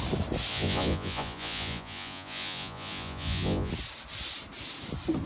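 Long-handled scrub brushes scrubbing wet Dekorator composite decking in quick back-and-forth strokes, about three strokes a second.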